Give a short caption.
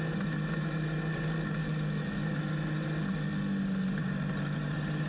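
Race car engine running at a steady pitch, heard from inside the car's cockpit.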